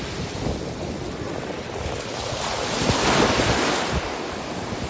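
Small surf breaking and washing up a sandy shore, with wind buffeting the microphone; a wave comes in louder about two and a half seconds in.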